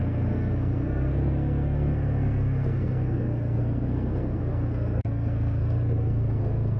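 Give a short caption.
Off-road vehicle's engine running on a trail, its pitch rising and falling.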